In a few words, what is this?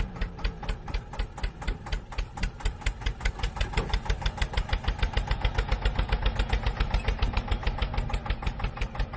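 tractor engine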